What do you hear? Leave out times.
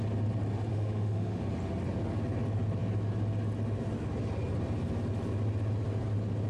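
Steady running noise of an Indian Railways Shatabdi Express passenger coach heard from inside, wheels on rails at about 150 km/h, with a strong low hum under an even rumble.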